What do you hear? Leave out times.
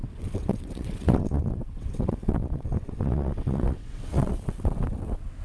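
Wind noise on the microphone and road rumble from a camera riding on a moving bicycle, with frequent irregular knocks and rattles as the bike goes over the street surface.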